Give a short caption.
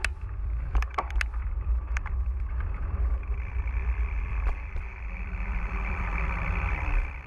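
Mountain bike riding over rough ground, heard through an action camera: a steady low wind rumble on the microphone with frequent sharp clicks and knocks from the bike rattling.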